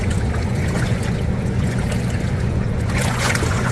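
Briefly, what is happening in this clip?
Ambience at the bank of the Rhine: water lapping over a steady low drone.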